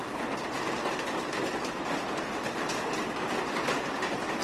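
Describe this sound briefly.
Class 66 diesel locomotive and its water train approaching, growing steadily louder over a steady hiss of rain.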